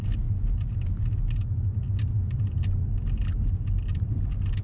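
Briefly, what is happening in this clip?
Car driving on city streets: a steady low rumble of road and engine noise, with frequent small clicks and rattles throughout.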